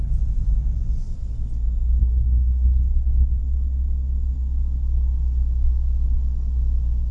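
Steady low rumble of tyres, road and engine heard inside the cabin of a Suzuki Every kei van driving down a winding mountain road, growing a little heavier about one and a half seconds in.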